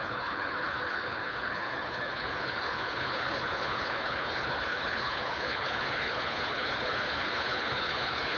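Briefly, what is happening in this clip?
An O-gauge model passenger train, led by two GG1 electric locomotives, running past on three-rail track with a steady rolling rumble of wheels and motors.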